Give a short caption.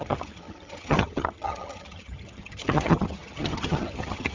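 Mountain bike ridden over rough ground.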